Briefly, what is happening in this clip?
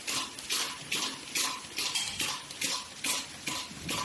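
ZH-600G automatic folder gluer running.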